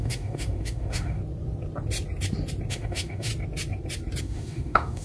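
Makeup setting spray misted from a hand-held spray bottle onto the face: a quick run of short hissing spritzes, about three a second, with a brief pause in the first two seconds.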